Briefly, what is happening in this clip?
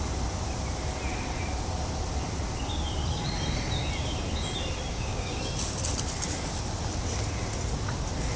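Woodland ambience.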